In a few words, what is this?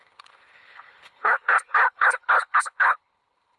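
turkey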